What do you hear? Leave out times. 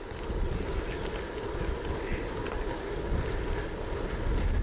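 Motor vehicles passing a cyclist on a road, each swelling up and fading.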